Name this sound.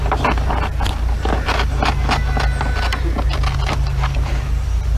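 cat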